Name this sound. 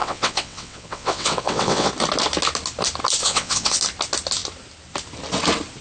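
crinkling material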